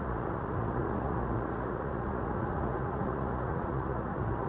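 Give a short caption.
Steady road and engine noise inside a car's cabin while cruising at motorway speed, an even rumble with a low hum.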